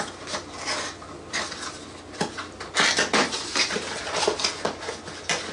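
Hands handling and opening a thin cardboard product box, working its end flap loose and folding it back: a run of small clicks, scrapes and rustles of paperboard, getting busier about halfway through.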